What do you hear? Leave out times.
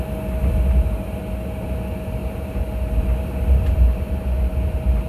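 Jet airliner taxiing after landing, heard from inside the cabin: a steady low rumble with a constant mid-pitched whine over it.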